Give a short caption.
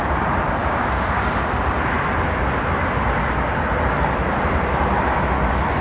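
Steady low rumble and hiss of a train approaching from far down the line, its headlight still distant.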